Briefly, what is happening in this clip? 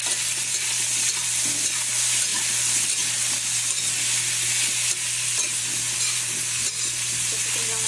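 Garlic and onion sizzling in hot oil in a steel wok, stirred with a metal utensil that scrapes and clicks against the pan.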